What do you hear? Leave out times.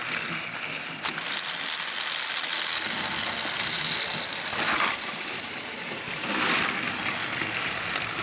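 Battery-powered Trackmaster toy trains running on plastic track: a steady whirring rattle of small motors and gears and wheels over the track, with a few louder clacks along the way.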